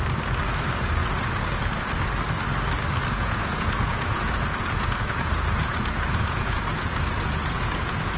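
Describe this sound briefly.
Model trains running on a layout.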